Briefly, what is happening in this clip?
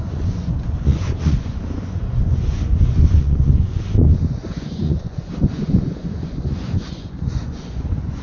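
Wind buffeting the microphone: a gusty low rumble that swells and eases, with a few faint clicks.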